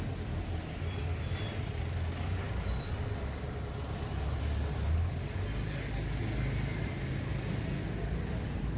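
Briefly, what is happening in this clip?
Street traffic ambience.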